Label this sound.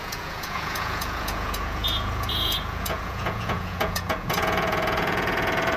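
vehicle engine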